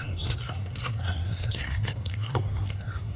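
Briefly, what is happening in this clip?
A toddler biting and chewing a crunchy snack.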